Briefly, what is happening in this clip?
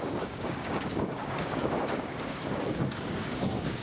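Wind buffeting the microphone in constant gusts, with a low rumble beneath it.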